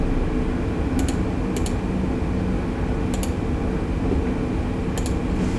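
Computer mouse clicks: about five short, sharp clicks, most heard as a quick double tick, spaced a second or two apart, over a faint steady room hum.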